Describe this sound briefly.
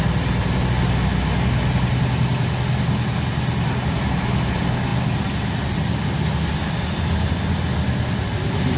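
Scania K340EB coach's rear-mounted diesel engine and road noise heard from inside the passenger cabin as the coach drives: a steady low drone with road hiss over it.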